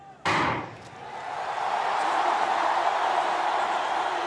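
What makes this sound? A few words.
starting gun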